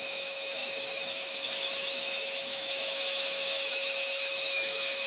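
Scroll saw running steadily, its motor and reciprocating blade giving a constant, even whine.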